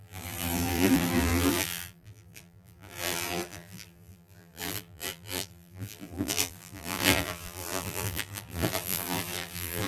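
Cardboard box being opened: a loud rasp of packing tape being torn or cut early on, then scattered clicks and rustling as the flaps and packing are pulled about.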